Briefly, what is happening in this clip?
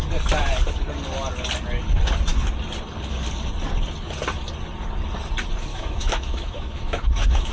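Wind buffeting the microphone in uneven gusts, with scattered knocks and faint snatches of voices.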